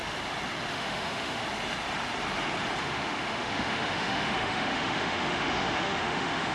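Sea surf washing steadily against the beach and pier. Near the end a gull gives one falling cry.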